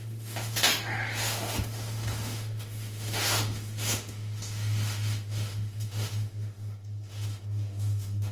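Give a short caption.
Scattered knocks and clicks of an ATV wheel and mud tire being handled and fitted onto the hub, over a steady low hum.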